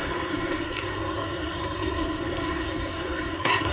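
Hot air rework gun blowing a steady hiss of air onto the ECU circuit board to melt the solder on small resistors so they can be lifted off. There is a sharp tap near the end.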